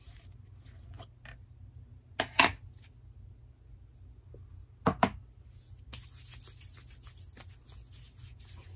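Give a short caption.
A plastic tub of hand and body lotion being handled.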